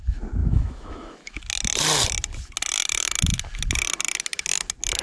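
Fishing reel being cranked to wind in a bottom line: a fast ratcheting whir that starts about a second in and stutters in short bursts near the end.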